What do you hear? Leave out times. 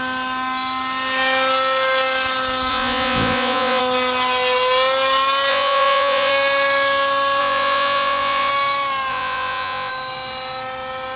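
Engine and propeller of a powered paraglider droning overhead, a steady pitched hum whose pitch shifts slightly a few times as the throttle changes.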